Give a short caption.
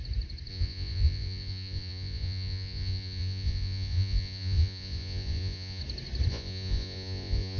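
A steady, high-pitched insect trill over a low, gusty rumble of wind on the microphone.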